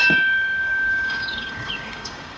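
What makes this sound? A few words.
metal clink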